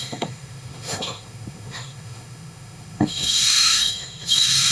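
Nitrogen gas hissing into a truck's A/C lines through a manifold gauge set during a pressure test, in two bursts of about a second each: one right after a sharp click a little over three seconds in, and one near the end. Faint ticks between the bursts.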